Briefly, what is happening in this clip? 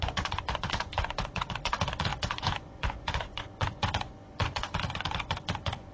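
Computer keyboard typed fast and hard.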